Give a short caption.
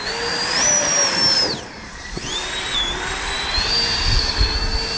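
Electric motor and air propeller of an RC airboat running at speed.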